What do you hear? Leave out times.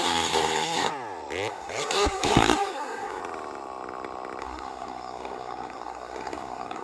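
Ported Echo 2511T top-handle two-stroke chainsaw with a 1/4-pitch bar and chain, idling and revved up in short bursts several times.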